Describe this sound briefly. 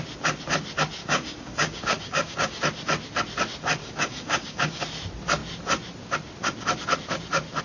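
Fine-liner pen hatching on textured paper.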